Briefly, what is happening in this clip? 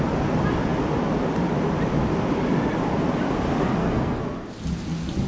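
Storm wind buffeting the microphone.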